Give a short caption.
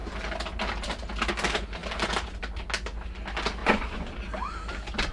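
Packages of dog food being handled out of a cooler of ice and into a refrigerator: a run of irregular plastic rustles, knocks and clatters.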